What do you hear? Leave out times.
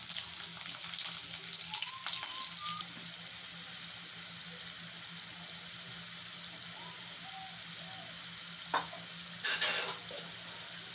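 Garlic cloves frying in hot oil in an aluminium kadhai.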